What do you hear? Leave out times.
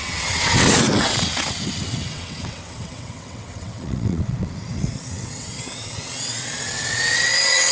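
Traxxas Mini Revo RC truck's Mamba Max 5700kv brushless motor and drivetrain whining at high speed on two passes.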